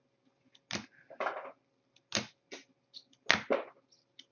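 Rigid plastic card top-loaders clicking and clacking against each other as a stack of cards is shuffled through by hand: a run of short, irregular clicks with brief gaps between them.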